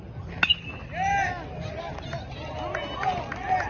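A metal baseball bat hits a pitched ball with a sharp, ringing ping about half a second in. Voices yell right after.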